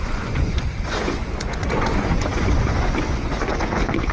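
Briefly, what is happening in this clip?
Mountain bike descending a dirt trail: wind buffeting the microphone over the rumble of tyres on rough ground, with frequent clatters and knocks from the bike.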